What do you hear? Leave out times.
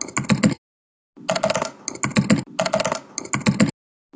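Computer keyboard typing.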